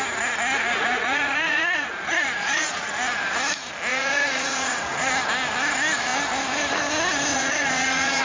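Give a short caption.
Several radio-controlled monster trucks racing, their motors running at high pitch and rising and falling constantly as they accelerate and slow through the course.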